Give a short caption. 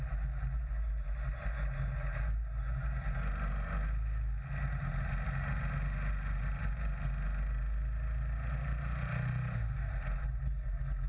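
Sand rail dune buggy's engine running steadily as the buggy drives along, heard close up from a camera mounted on its frame.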